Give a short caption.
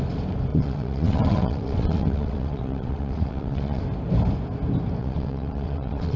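Cabin sound of a moving Kanto Railway route bus.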